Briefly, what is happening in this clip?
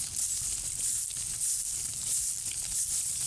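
Outdoor bush ambience: a steady high insect drone with a few short rising bird chirps over a low rumble.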